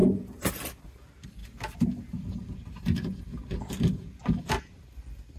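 Small boiler pressure-relief-valve parts, the valve head and its rubber seal, being handled in the fingers: a loud knock at the start and a sharp click just under half a second in, then scattered light clicks and taps that stop about four and a half seconds in.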